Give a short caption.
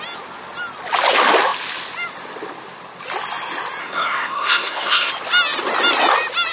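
Birds calling: many short, arched, honking calls that repeat and overlap.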